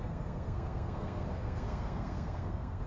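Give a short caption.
Mountain bike riding over a gravel and dirt trail: tyre rumble and wind buffeting the camera microphone.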